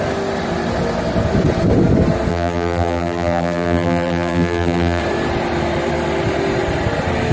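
Mobile crane's diesel engine running at a steady speed during a lift, a constant hum with a few held tones. Wind buffets the microphone briefly at the start and again about one to two seconds in.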